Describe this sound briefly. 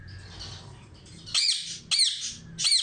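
Indian ringneck parakeets squawking: harsh, high-pitched calls in quick runs of several at a time, repeated again and again with short pauses between the runs.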